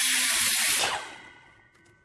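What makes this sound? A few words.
power tool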